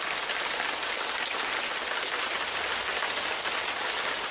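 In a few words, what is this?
rain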